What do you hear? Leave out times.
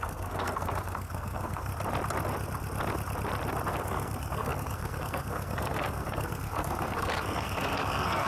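Aeronca Chief light aircraft's engine and propeller running at taxi power, with wind buffeting the microphone.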